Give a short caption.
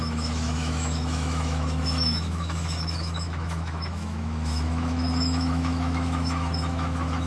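Heavy diesel engine of earthmoving machinery running.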